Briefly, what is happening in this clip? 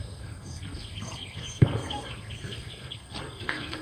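Small birds chirping.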